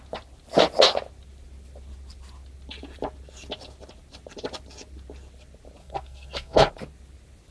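Handling noise from a calculator's power cord and plug being moved about: a couple of knocks about half a second in, scattered faint clicks and rustles, and one sharp knock near the end, over a steady low hum.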